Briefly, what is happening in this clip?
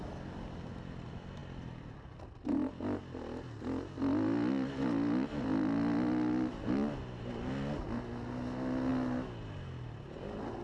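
KTM dirt bike engine at full race pace, revving up and dropping back again and again as the rider works the throttle and shifts gears.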